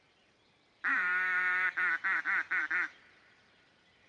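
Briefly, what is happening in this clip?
Loud duck quacking in four runs of about five to nine quacks each.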